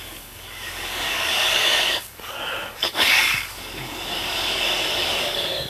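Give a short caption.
Breaths blown into a soft silicone hippo balloon.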